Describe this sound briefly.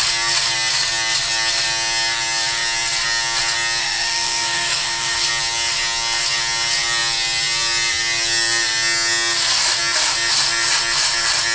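Electric beard trimmer running with a steady buzzing hum while it is pushed through a full beard under the jaw and down the neck.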